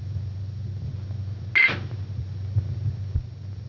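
Steady low hum of an old film soundtrack. A single short clink comes a little before the middle, and a soft thump comes near the end.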